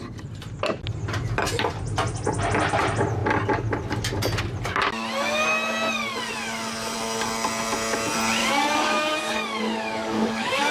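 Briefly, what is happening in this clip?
Wooden frame saw cutting a board by hand in fast, even strokes.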